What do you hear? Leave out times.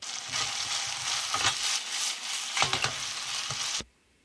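Hands squishing raw chicken breast pieces in a glass bowl, with small wet squelches and knocks.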